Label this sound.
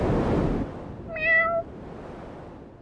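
cat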